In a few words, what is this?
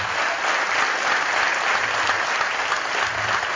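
audience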